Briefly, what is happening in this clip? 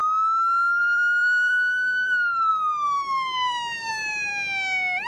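Ambulance siren wailing: each cycle leaps up in pitch, holds briefly.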